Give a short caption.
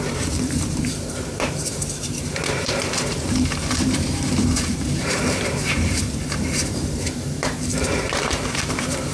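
Reformed gym chalk crumbling and crackling as it is crushed, in scattered small cracks and patters.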